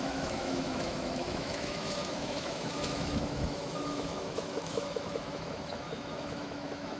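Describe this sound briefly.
Liebherr 746 crawler bulldozer at work: its engine running steadily with a constant whine.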